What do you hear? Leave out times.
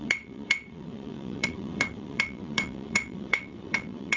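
Hand hammer striking a red-hot steel knife guard on the horn of an anvil, drawing it out and tapering it: quick runs of several blows with short pauses between, each blow ringing. A steady low roar runs underneath.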